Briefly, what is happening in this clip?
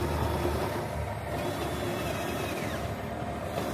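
Radio-controlled construction models at work.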